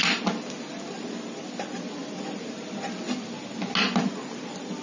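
Felt-tip marker caps clicking as the markers are swapped: one sharp click just after the start and a quick double click about four seconds in.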